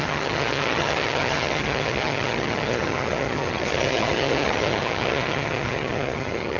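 Steady wash of sea waves, with some wind on the microphone.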